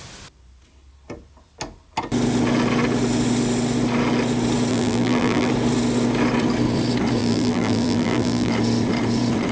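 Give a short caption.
Scraping and a few sharp clicks.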